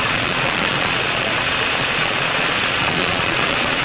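Steady background hiss with a faint, even low hum underneath; no distinct event.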